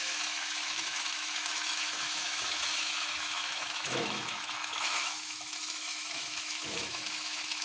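Stir-fried macaroni and spaghetti sizzling steadily in a non-stick frying pan as they are tossed and stirred with a spoon, with a few knocks of the spoon against the pan about halfway through and later.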